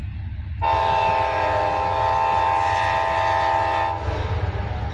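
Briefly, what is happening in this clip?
Amtrak GE P42DC diesel locomotive sounding its multi-note air horn.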